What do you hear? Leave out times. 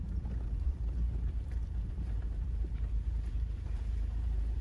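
Jeep creeping through a shallow, rocky creek crossing.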